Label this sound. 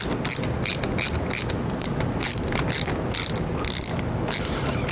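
hand tools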